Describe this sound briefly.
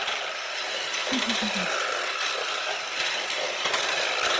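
Smart Steer Lightning McQueen remote-controlled toy car driving on a tile floor, its small electric motor and plastic gears whirring steadily.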